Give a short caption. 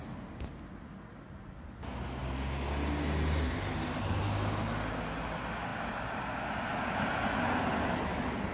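Cars passing by one after another on a road, each one's engine and tyre noise swelling and fading away.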